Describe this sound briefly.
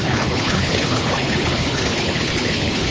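Steady rushing noise with no distinct events.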